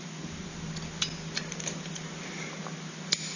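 A few light metallic clinks and a sharper click near the end as a torque wrench and socket are worked on the cylinder hold-down nuts of a Lycoming O-320 aircraft engine, over a steady low hum.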